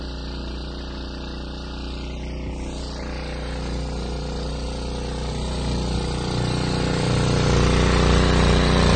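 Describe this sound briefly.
Small petrol engine of a portable water pump running steadily while it pumps water through a hose to fill a trough.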